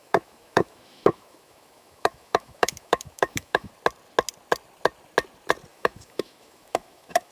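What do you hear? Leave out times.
Wooden baton knocking on the spine of a Battle Horse Knives Fieldcrafter, a thick 5/32-inch O1 tool-steel belt knife, driving it down through a small log to split it. A run of sharp knocks.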